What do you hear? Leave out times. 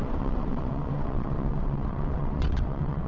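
Cabin noise of a 2017 Subaru BRZ at speed on a race track.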